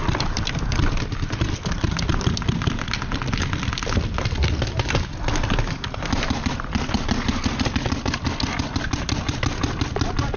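Rapid gunfire from several guns: a dense, near-constant stream of sharp shots. From about six seconds in, one gun fires a steady string of about nine shots a second.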